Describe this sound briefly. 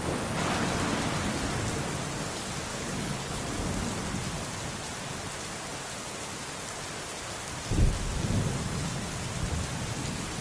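Thunderstorm: steady rain with rolling thunder.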